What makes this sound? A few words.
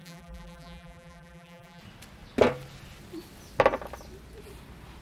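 steel plate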